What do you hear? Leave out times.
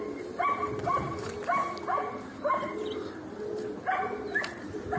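Domestic pigeons cooing.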